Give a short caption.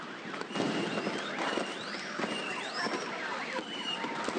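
Many fireworks going off at once: dense crackling and bangs with several whistling rockets that rise in pitch.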